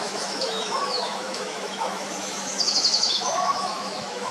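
Gray kingbird giving a quick, high chattering trill about three seconds in, among a few faint thin falling whistles. A single sharp click near the end.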